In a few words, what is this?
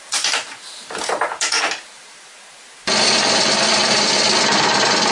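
drill press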